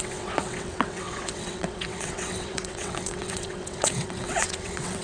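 Two-week-old beagle puppies nursing: faint, scattered suckling clicks and smacks, with a faint steady hum beneath.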